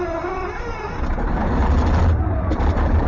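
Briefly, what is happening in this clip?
Caterpillar 3412 V12 diesel engine starting after years unused.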